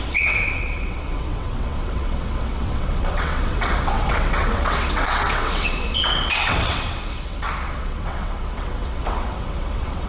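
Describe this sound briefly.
Table tennis rallies: the celluloid ball clicking off the rackets and the table in quick, irregular runs, with a few short high squeaks in between and a steady low hum underneath.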